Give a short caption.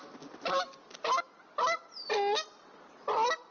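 Canada goose honking in a long series of calls.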